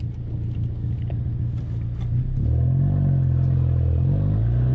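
Turbocharged Ford Focus ST engine and exhaust running steadily, then revving up about halfway through, easing off, and rising again near the end.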